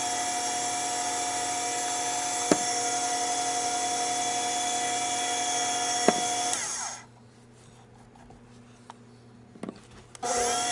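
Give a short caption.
Small lathe running steadily with a whine of several steady tones while a ring on a mandrel is wet-polished with Zona polishing paper.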